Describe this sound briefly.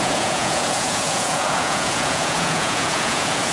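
WashTec SoftWash gantry car wash in its brush stage: spinning roof and side brushes scrub the car while water sprays steadily.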